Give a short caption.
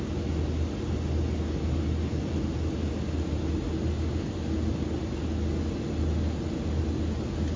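Steady cabin noise of an Embraer 145 regional jet on descent: a low drone from its rear-mounted Rolls-Royce AE 3007 turbofans, mixed with airflow over the fuselage.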